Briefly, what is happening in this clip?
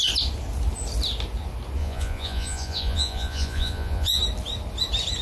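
Eurasian tree sparrows chirping: short, sharp, falling chirps, scattered irregularly, some single and some in quick runs.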